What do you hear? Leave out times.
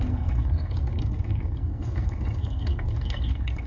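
Liquid dripping from a compost bin's green drain spout into a plastic tub that already holds liquid.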